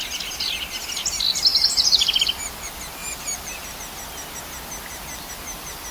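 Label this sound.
bird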